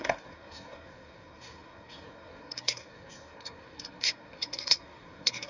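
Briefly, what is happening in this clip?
Metal clinks, rattles and knocks as a car's belt pulley assembly and hand tools are handled, irregular and scattered, over a steady low hum.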